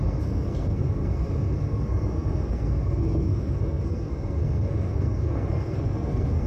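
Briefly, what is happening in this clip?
Class 180 Adelante diesel-hydraulic multiple unit's Cummins engines running with a steady drone.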